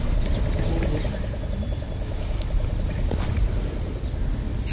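Insects chirring in two steady high-pitched tones over a low rumble that is loudest at the start.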